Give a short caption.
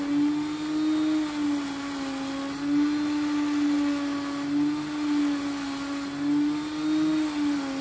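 Electric grinder spindle with a mounted grinding stone running with a steady hum while a steel CV joint part is ground against it, with a hiss of abrasion.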